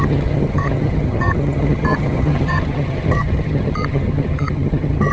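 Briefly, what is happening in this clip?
Wind rushing hard over the microphone in flight.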